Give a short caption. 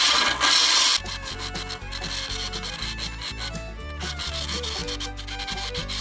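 Hollowing tool cutting inside a spinning box elder vase on a wood lathe.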